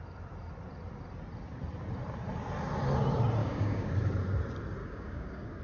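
A car passing on the street: a rush of tyre and engine noise that swells to its loudest about two and a half seconds in and then fades, its low engine hum dropping in pitch as it goes by.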